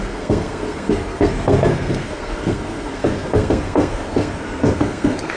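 Writing on a board: about a dozen light, irregular taps and short strokes, fairly quiet.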